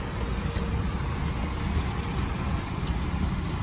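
Steady low rumble with an even airflow hiss inside an Airbus A321 cabin parked at the gate: the cabin air conditioning running.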